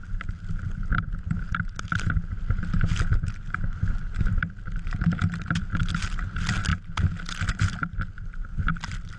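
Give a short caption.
Drift trike rolling and sliding over snow: a continuous rumble broken by frequent knocks and clatters from bumps, with a steady thin whine running under it.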